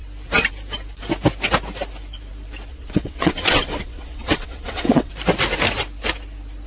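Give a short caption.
Kitchen handling sounds: a run of irregular clinks, taps and knocks from a glass jar, a steel pot and a spoon being handled on a cooktop.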